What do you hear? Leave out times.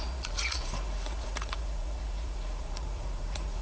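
A short run of sharp mechanical clicks and knocks from an air rifle and its tripod mount as they are handled and repositioned.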